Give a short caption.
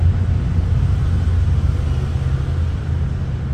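A low, steady motor rumble, like a vehicle engine running, that slowly fades.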